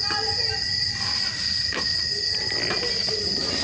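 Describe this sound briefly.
Crickets trilling steadily at night, heard as a continuous high tone.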